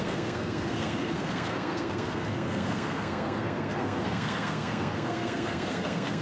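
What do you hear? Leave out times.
Double-stack intermodal container cars of a long freight train rolling past at close range: a steady rumble with wheels clicking over the rail joints.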